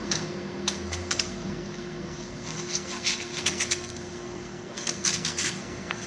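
Kitchen knife cutting into the firm flesh of a peeled raw mango to take it off the stone: short crisp cuts coming in small irregular clusters, over a faint steady hum.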